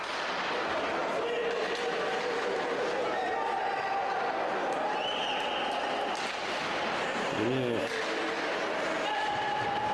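Ice hockey rink sound during play: a steady wash of crowd and arena noise with skating, a few sharp clacks of sticks and puck, and several long held voices from the stands. A short burst of a man's voice comes about seven and a half seconds in.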